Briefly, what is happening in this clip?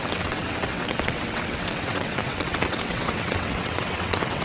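Steady rain falling, a dense patter of many small drops over a continuous hiss.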